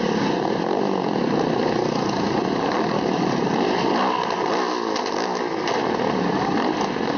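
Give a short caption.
A long column of motorcycles riding past one after another: a steady din of many engines, revs rising and falling, with tyres hissing on the wet road.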